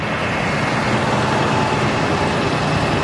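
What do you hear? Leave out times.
A bus's engine running steadily as the bus drives slowly past.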